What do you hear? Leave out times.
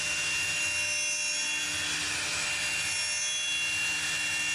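Air-cooled 4.5 kW CNC router spindle running at speed with a steady whine, its bit cutting into a wooden cylinder turning in the rotary attachment.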